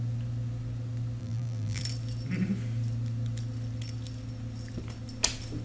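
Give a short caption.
Kittens playing with a feather wand toy.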